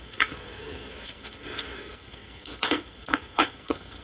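Sliding discs of a Nina Ottosson Dog Turbo wooden puzzle scraping and knocking in their grooves as a small dog pushes at them with its nose, with a quick run of sharp clicks near the end.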